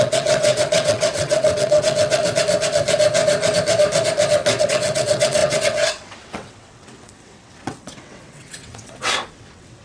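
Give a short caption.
Hand file stroked rapidly and evenly through a hole in a small metal part clamped in a bench vise, with a steady ringing note under the rasping strokes. It is enlarging a mis-shaped screw hole so the screw will fit.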